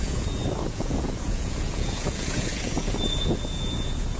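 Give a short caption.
Street traffic under a steady low wind rumble on the microphone: motorcycles and cars moving over cobblestones.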